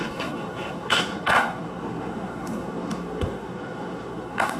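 Kitchen knife cutting an orange wedge on a tiled countertop, the blade and knife clacking against the tile: three sharp knocks, the loudest about one and a half seconds in.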